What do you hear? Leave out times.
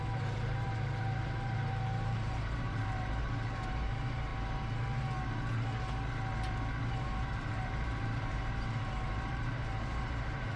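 New Holland TD85 tractor's turbocharged diesel engine running steadily under load, heard from inside the cab while it pulls a disc harrow through ploughed ground. A steady turbo whistle sits over the low engine drone.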